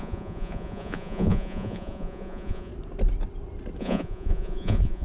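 Knocks and clunks from handling things inside a car: three sharp knocks about one and a half, four and five seconds in, the last the loudest.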